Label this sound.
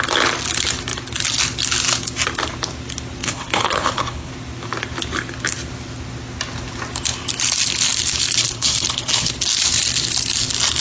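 plastic bag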